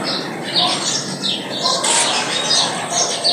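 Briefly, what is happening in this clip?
Small birds chirping.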